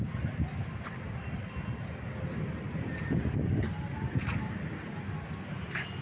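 Street traffic noise: a steady low rumble of passing vehicles, with a few short faint higher sounds over it.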